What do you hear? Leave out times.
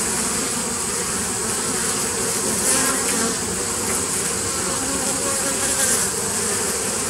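Honey bees buzzing steadily as many fly in and out of the entrance of a nucleus colony hive, a continuous hum of wingbeats.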